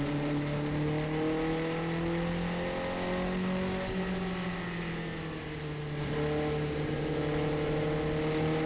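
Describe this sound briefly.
Onboard sound of a Formula Vee race car's air-cooled Volkswagen flat-four engine at full throttle.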